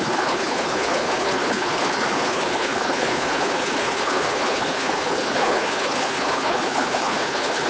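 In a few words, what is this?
helicopter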